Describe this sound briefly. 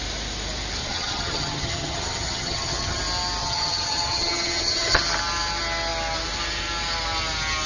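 Engine-driven machinery running steadily at an excavation, a low rumble under several tones that slowly drift in pitch.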